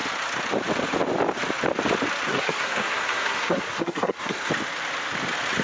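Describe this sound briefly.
Vintage farm tractor engines running as they pull ploughs, mixed with gusty wind buffeting the microphone.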